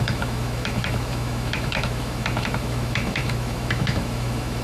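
The replacement F-key push-buttons on an IFR-1600 service monitor's front panel are pressed one after another, giving an uneven string of light, sharp clicks, a dozen or more. The F2 key, which had been seated on top of its rubber keypad instead of under it, now clicks properly.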